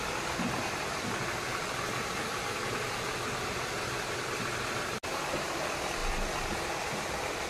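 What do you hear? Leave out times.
A steady, even rushing noise, like a motor or fan running.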